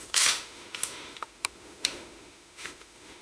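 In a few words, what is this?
plastic bag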